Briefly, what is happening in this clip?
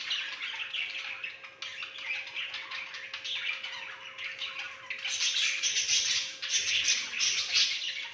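A flock of budgerigars chattering and chirping without pause, with sharp squawks mixed in. The chatter swells louder several times.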